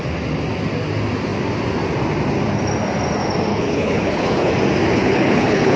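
Steady rumble of heavy road traffic passing close by, growing gradually louder.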